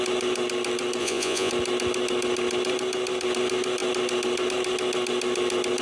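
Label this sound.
film projector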